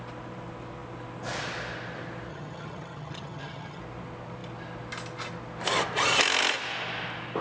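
Cordless drill-driver running as a screw is driven into an aluminium frame. About five and a half seconds in comes a louder burst of metal parts being slid and knocked on the steel table.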